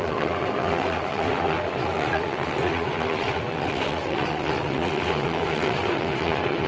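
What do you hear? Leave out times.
Homemade electric cement mixer running empty: an electric motor turns the steel drum and its paddles through a V-belt and pulley drive, giving a steady hum with a rattle.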